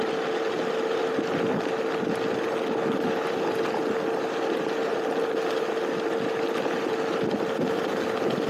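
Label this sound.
electric scooter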